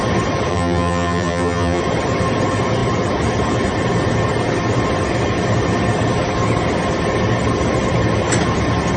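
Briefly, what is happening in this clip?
Hydraulic power unit of a vertical metal chip briquetting press running steadily.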